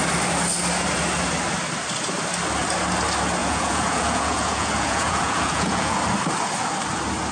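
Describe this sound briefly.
Toyota Crown Athlete's V6 idling with a steady low hum through its aftermarket muffler.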